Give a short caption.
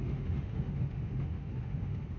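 Inside a pickup truck's cab driving slowly over a cobblestone street: a steady low rumble from the tyres on the stones, with the body rattling and knocking all the while, since the truck has something loose.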